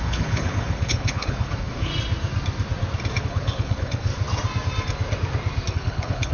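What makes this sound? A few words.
engine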